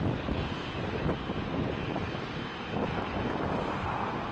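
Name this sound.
jet engine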